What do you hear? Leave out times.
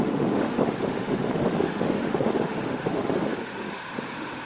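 John Deere farm tractor's diesel engine running under load while pulling a plough through stubble, swelling louder for two long stretches and easing off in between.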